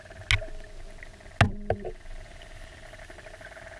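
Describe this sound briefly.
Sharp clicks and knocks against an underwater camera housing, over a steady high hum: a spider crab's legs and claws touching the camera.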